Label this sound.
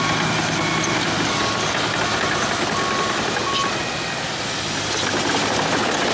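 bulldozer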